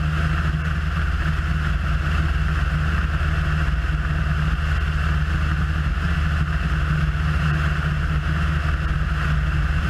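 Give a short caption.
Piper Super Cub's piston engine and propeller droning steadily, heard from the tail with air rushing past.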